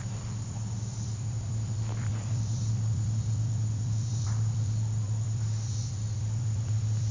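Insects buzzing in a steady high chorus that swells every second or two, over a steady low hum.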